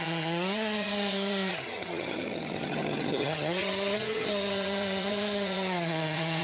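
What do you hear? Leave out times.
Stihl two-stroke chainsaw revved up to full throttle and cutting through a log with a freshly sharpened chain, the engine pitch sagging and recovering as the chain bites.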